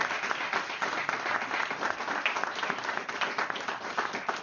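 Applause: a group of people clapping, many hands at once in a dense, even patter.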